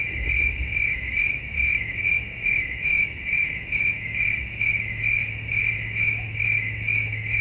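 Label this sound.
cricket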